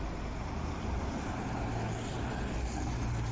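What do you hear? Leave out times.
City street traffic: cars moving slowly past close by.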